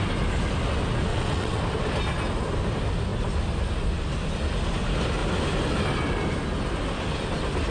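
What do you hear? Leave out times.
Freight train rolling steadily past, with the continuous noise of its cars going by on the rails.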